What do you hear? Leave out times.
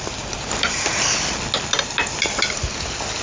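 Floured beef cubes frying in bacon dripping, with scattered crackles and spits.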